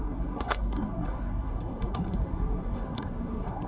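Scattered sharp clicks from working a computer's mouse and keyboard, in small pairs about half a second in and about two seconds in, over a low steady hum.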